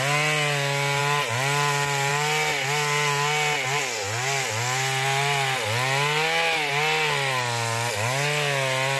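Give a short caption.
Two-stroke chainsaw at full throttle cutting through the trunk of a standing tree.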